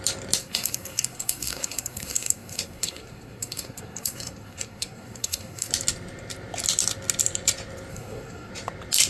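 Small plastic clicks and taps of a transforming robot toy's parts and ratchet joints being turned and repositioned by hand, coming irregularly, with a sharper click about eight and a half seconds in.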